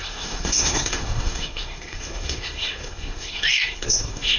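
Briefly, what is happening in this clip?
Cockatiels fluttering and flapping their wings inside a wire cage, a quick run of short rustling flaps, with a few short high bird chirps.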